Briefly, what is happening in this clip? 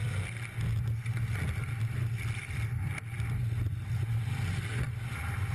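Demolition derby car's engine running loud through twin open exhaust stacks on the hood, its pitch rising and falling as it is driven.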